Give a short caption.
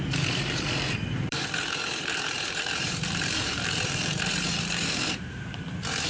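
Motorised coconut grater running with a steady grinding scrape as coconut halves are pressed against its spinning grater.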